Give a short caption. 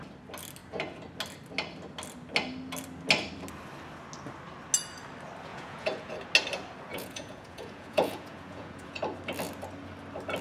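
Hand ratchet clicking in short runs of quick ratchet clicks, with scattered single clicks and light metal knocks, as sway bar end link nuts are run down nearly tight.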